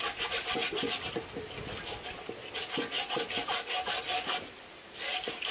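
Hand scrubbing against the wet surface of a terracotta clay pot in quick scraping strokes, about five a second, with two short pauses.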